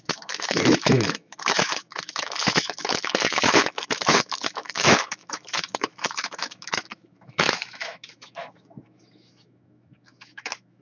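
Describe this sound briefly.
A trading-card box and its foil pack being torn open by hand.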